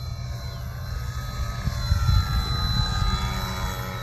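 Electric outrunner motor and propeller of a 1/10-scale RC Hawker Hurricane whining as the model flies past, the whine dipping in pitch and rising again about halfway through. A low rumble of wind on the microphone runs underneath and is loudest as the plane goes by.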